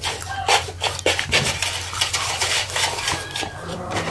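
Close-up eating sounds: a soft Philly cheesesteak roll being pulled at and bitten, then chewed with a mouthful, giving many small soft clicks and smacks. A faint steady low hum sits underneath.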